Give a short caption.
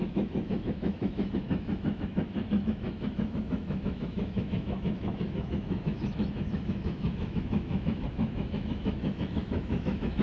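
Preserved British steam locomotive hauling a goods train.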